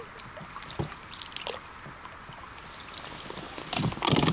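Water sloshing against a small boat, with a few light knocks, and a louder splashing clatter near the end.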